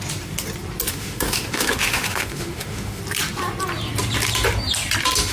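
Scattered clicks and clinks of kitchen utensils and dishes, with a hen clucking in short calls near the end.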